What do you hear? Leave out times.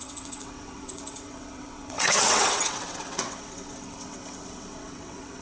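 Terminal crimping press making one crimp stroke.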